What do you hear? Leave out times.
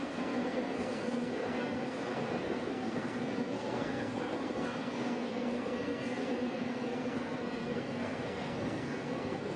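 Long double-stack container freight train rolling past at a steady speed, its wheels running on the rails.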